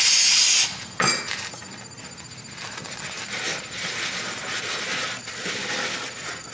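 Aerosol brake cleaner hissing as it is sprayed onto a rag, cutting off about half a second in, followed by a single sharp knock. Then a rag rubs faintly as it wipes out the rear differential's pinion seal bore.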